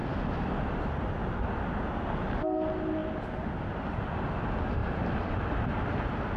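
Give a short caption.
LIRR EMD MP15 diesel switcher approaching slowly with a train of tie cars, its engine and rolling noise steady, while the locomotive horn sounds three short blasts.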